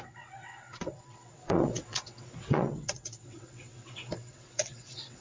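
Laptop being set down on a folding metal laptop stand and adjusted: a few light clicks, with two louder knocks about a second apart, around one and a half and two and a half seconds in.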